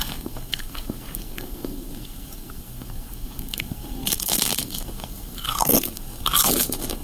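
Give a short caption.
Close-miked crunchy eating sounds for ASMR: bites and chewing, a dense run of crisp crackles and clicks.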